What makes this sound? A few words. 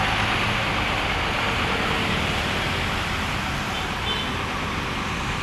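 bus engine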